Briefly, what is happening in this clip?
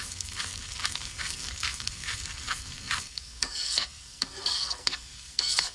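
Food frying in butter in a cast-iron skillet, sizzling steadily, while a metal spoon stirs it with many sharp scraping clicks against the pan.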